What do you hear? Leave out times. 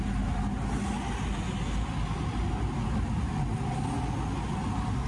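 Steady low rumble of motor vehicles on a highway, engines and road noise running without a break.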